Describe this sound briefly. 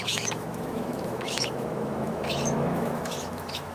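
Birds chirping.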